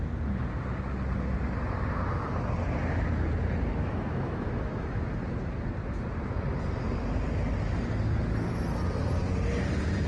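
City road traffic: vehicle engines running with a steady low rumble under tyre and road noise, swelling slightly as vehicles pass.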